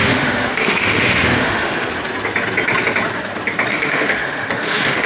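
1979 Massey Ferguson 35 tractor's diesel engine idling steadily after a full overhaul, running evenly without knocking.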